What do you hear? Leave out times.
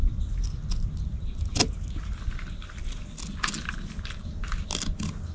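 Fillet knife slicing and scraping through a mangrove snapper's skin and scales on a cutting board: a run of short, irregular scrapes and clicks.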